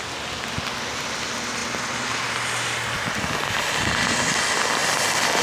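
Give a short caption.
A car drives past on a rain-soaked road, its tyres hissing through the standing water over steady rain.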